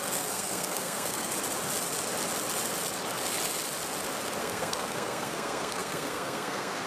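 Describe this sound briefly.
Fast-flowing, swollen river water rushing steadily.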